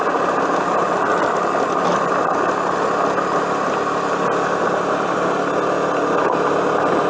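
Suzuki Burgman scooter engine running steadily while riding up a gravel road, with the crunch of its tyres on the gravel. A sharp tick sounds about two and a half seconds in and another, louder one about six and a half seconds in.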